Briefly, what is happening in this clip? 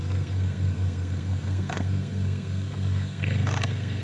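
Low, steady hum with a few faint clicks.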